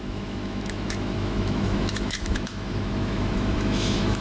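A steady engine drone with a stack of even low pitches, growing gradually louder, with a few light clicks over it.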